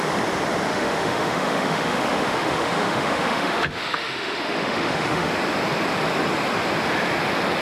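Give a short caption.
Steady rush of a waterfall's falling water.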